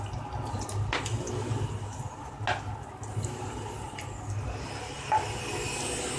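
Wooden spoon stirring grated zucchini in a non-stick frying pan while it braises in its own juice, knocking sharply against the pan three times, about one, two and five seconds in, over a faint low hum.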